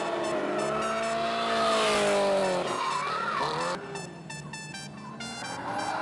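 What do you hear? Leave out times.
Drift cars' engines revving hard, the pitch swinging up and down as the throttle is worked, with tyres squealing and skidding as the cars slide.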